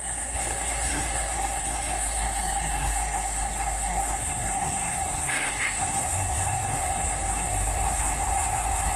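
Heavy trucks' diesel engines running as they climb the hill, with a short vehicle-horn toot about five and a half seconds in.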